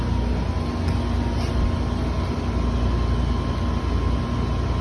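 Steady low background hum with a faint, even high whine, and no distinct knocks or calls.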